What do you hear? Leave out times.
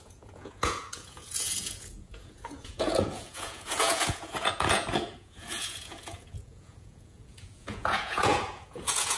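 Small plastic containers clinking and rattling as they are handled, opened and emptied over a glass bowl of slime, with glitter and sequins scattering onto it. The bursts come irregularly.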